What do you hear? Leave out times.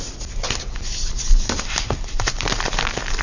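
Pieces of gym chalk crushed and crumbled between the fingers: dense crunching and crackling with sharp snaps now and then.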